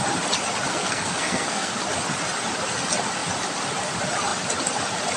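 Small rocky forest stream running and spilling over rocks in a low cascade: a steady rushing of water.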